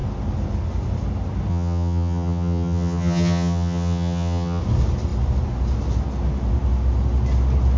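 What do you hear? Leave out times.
Xiamen King Long XML6125 hybrid city bus under way.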